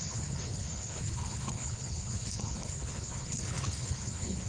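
Outdoor ambience dominated by a steady, high-pitched insect drone, with a low rumble beneath and a few faint clicks.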